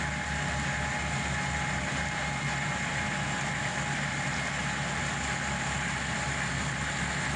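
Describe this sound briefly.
Diesel engines of several Ploeger self-propelled pea harvesters running steadily as they work the field, with an even low engine throb.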